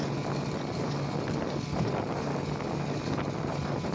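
1956 Johnson 5.5 hp two-stroke outboard motor running steadily under way, a constant low hum, with wind buffeting the microphone.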